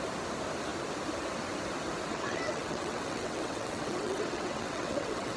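Water rushing steadily down a small rocky waterfall cascade into a stream.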